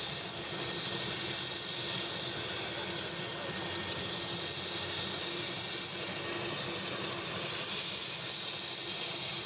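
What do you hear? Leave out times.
Helicopter's turbine engine running steadily on the ground, a constant high whine and hiss with the rotor turning, while the helicopter sits parked on the pad.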